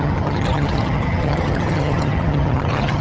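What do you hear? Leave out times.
Kayak paddle strokes dipping and splashing in floodwater, with irregular small splashes and knocks, over a steady low rumble.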